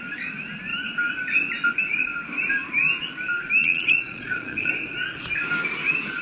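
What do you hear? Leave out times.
Dense evening chorus of coqui frogs: many overlapping short, rising two-note calls running on without a break.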